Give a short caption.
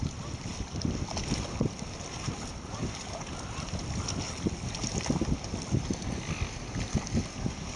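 Wind noise on the microphone, a low, uneven rush that rises and falls in gusts.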